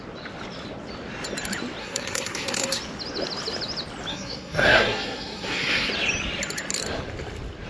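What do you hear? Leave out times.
Spinning reel being cranked to wind in line on a hooked needlefish, its gears and handle clicking and whirring.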